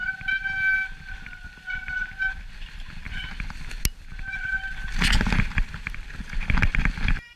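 Mountain bike disc brakes squealing in a steady high tone while braking down a steep snowy descent, breaking off briefly and returning. There is a sharp click midway, and bursts of loud rough noise follow in the last few seconds.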